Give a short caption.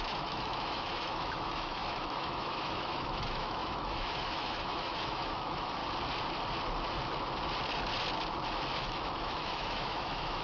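Torrential rain on a car's roof and windshield, heard from inside the moving car: a loud, steady rush.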